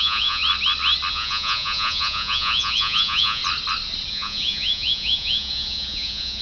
種瓜路4-2號, Puli Township - Early morning
Birdsong, Chicken sounds, Frogs chirping, Early morning